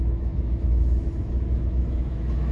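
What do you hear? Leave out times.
Scania K124 IB bus's diesel engine running on the road: a steady, heavy low rumble with a constant higher hum over it.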